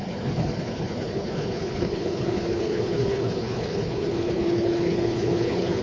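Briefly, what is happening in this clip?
ČD class 440 RegioPanter electric multiple unit pulling in and braking to a stop, with a rumble of wheels on rail.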